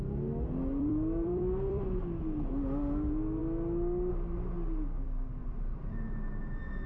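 Porsche 992 GT3's naturally aspirated flat-six heard from inside the cabin, pulling under acceleration. The revs climb, dip briefly at an upshift about two and a half seconds in, climb again, then fall away about four and a half seconds in as the car eases off.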